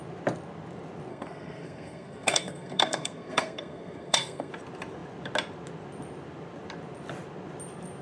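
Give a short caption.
Scattered metal clicks and clinks of hand tools: an adjustable wrench and locking pliers knocking against a brass fitting on a copper pipe nipple as it is tightened and handled, over a steady low background hum.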